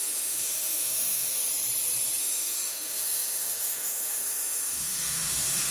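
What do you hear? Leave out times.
Oxy-fuel torch flame hissing steadily as it heats a bent axle shaft to straighten it. A low hum comes in late on.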